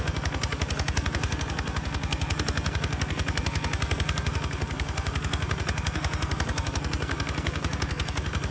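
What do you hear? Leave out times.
Kubota ZT155 DI walking tractor's single-cylinder diesel engine running steadily under load with a fast, even exhaust beat, its cage wheels churning through deep paddy mud.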